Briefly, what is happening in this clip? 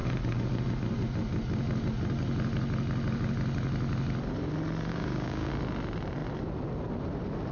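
Harley-Davidson Twin Cam 107 big-bore V-twin with Fueling 574 cams and true dual exhaust, running loud.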